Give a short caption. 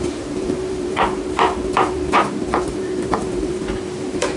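Kitchen knife cutting boiled potatoes on a plastic cutting board: irregular knocks of the blade on the board, in quick runs of several strokes with short pauses between. A faint steady hum lies underneath.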